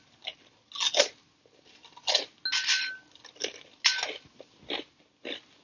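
Crunchy veggie straws being bitten and chewed close to the microphone: short, crackly crunches at an irregular pace, roughly one every half second to second.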